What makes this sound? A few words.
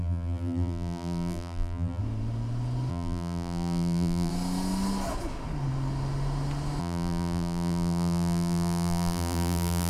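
car engine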